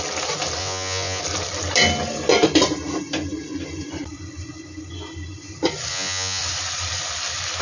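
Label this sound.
stirring pan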